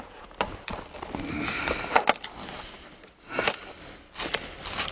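Rubber window seal on a frozen Citroën C4 door being worked loose by hand: irregular scrapes, rustles and small clicks as the iced-up seal is pried and pulled from the frame.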